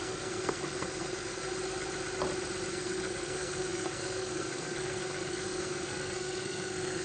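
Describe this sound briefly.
Honda 3.5L V6 engine idling steadily, with the newly installed power steering pump turning quietly. A few light clicks are heard.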